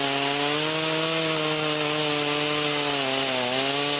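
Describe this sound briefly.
Chainsaw ripping a hard wild black cherry log lengthwise on a micro chainsaw mill, with a standard chain rather than a ripping chain. After a few short bursts.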